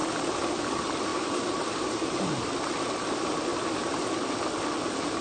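Steady rushing splash of a spray fountain in a pond, with a faint steady hum underneath.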